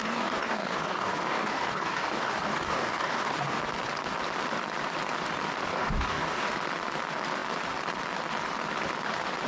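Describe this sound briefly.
Steady rain falling on pond water, a dense, even hiss.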